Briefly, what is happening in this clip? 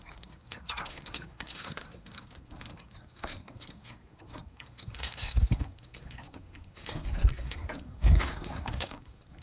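Spotted towhee foraging in a tray of black-oil sunflower seeds on a wooden platform feeder: irregular clicks, taps and rustles of seeds being picked through and shells worked.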